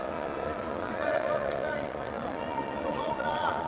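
Many overlapping voices of spectators around the mats, a steady chatter in which no single speaker stands out.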